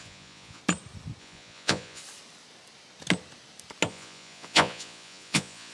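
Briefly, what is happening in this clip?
Soil being tamped around a cedar fence-style post with a sledgehammer.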